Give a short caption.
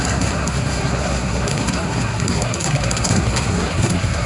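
Engine of an off-road vehicle driving along a rough dirt trail.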